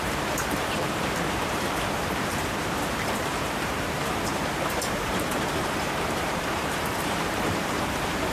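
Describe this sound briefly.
Heavy rain falling: a steady hiss with scattered sharp ticks of individual drops.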